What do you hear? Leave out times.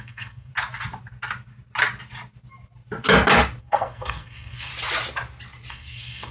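Scissors cutting through a sheet of heavy white paper in a long run of snips, with the paper rustling and sliding between cuts.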